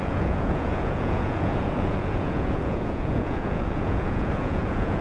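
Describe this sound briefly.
Steady wind rush on a rider's camera microphone over a motorcycle engine running at highway speed, the bike picking up from about 70 to 80 km/h.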